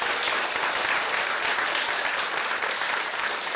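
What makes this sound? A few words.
applause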